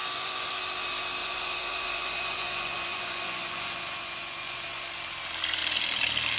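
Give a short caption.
Cordless drill boring through a stainless steel plate with a twist bit.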